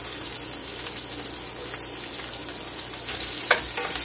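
Sliced onions sizzling in hot olive oil in a skillet, with a wooden spoon knocking against the pan once near the end.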